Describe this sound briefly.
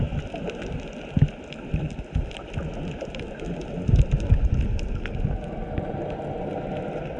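Underwater ambience picked up by a camera below the surface: a steady watery hiss with scattered sharp clicks and crackles, and low rumbles of water moving around the camera a few times.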